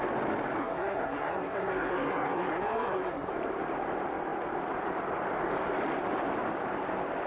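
Street traffic noise: the steady hiss and rumble of passing cars, swelling about two seconds in as a vehicle goes by.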